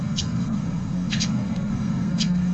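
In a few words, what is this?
audio glitch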